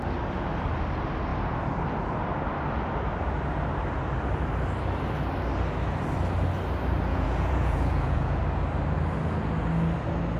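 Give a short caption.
Road traffic: cars, vans and pickup trucks passing on a multi-lane road, a steady wash of engine and tyre noise.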